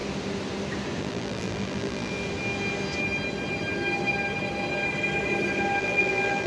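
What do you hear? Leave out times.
Stadler Flirt3 electric multiple unit (PKP Intercity ED160) departing. It first stands with a steady hum.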